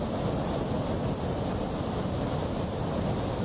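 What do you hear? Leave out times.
Loud, steady rush of the Kicking Horse River's whitewater rapids pouring over and around rock ledges.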